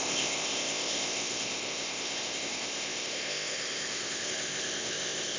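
Pressure washer spraying steadily through a 40-degree fan nozzle: an even, loud hiss of the high-pressure water jet, with a thin high whine underneath.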